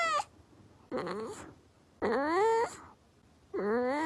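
Domestic cat meowing, a series of about four drawn-out meows roughly a second apart, several of them rising in pitch.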